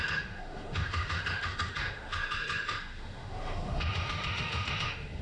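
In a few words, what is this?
impact wrench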